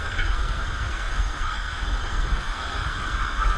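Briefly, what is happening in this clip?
Steady rush of flowing water, with an uneven low rumble underneath and a few sharp knocks.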